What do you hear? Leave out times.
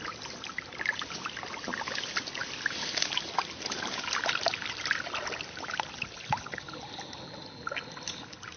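Shallow canal water trickling and splashing as a crowd of fish thrashes in it, with many quick small splashes.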